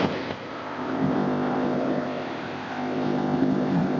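Ocean surf breaking and washing over rocks, with wind rumbling on the microphone. The rush dips briefly about half a second in, then builds up again and grows louder toward the end.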